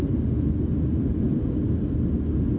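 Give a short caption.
Cabin noise inside a Boeing 737-800 in the climb after takeoff. The CFM56-7B engines at climb power and the airflow over the fuselage make a steady, loud, deep rumble.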